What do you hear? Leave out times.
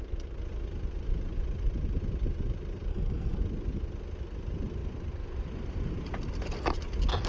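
The 2.0-litre Mercedes-Benz 123 engine of a homemade backhoe running steadily while the bucket digs soil.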